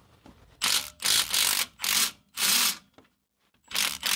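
Milwaukee cordless impact wrench hammering in a series of short trigger bursts, each about half a second long, with a pause of about a second in the middle. It is undoing a 16 mm nut.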